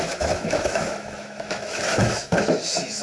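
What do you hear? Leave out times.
Plastic wrapping film and cardboard packaging being handled and pulled about, crinkling and rustling, with a few knocks.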